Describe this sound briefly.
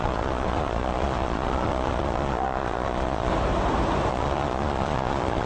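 Steady rushing noise of an automatic bus wash at work: tall rotating brushes scrubbing a minibus as it drives through the wash.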